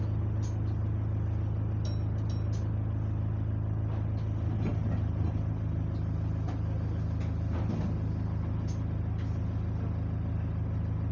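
Bus engine idling steadily while the bus stands at a stop, heard from inside the lower deck. A few short high beeps sound about two seconds in.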